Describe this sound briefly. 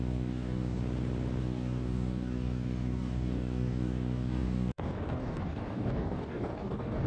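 Biplane's radial engine droning steadily in flight.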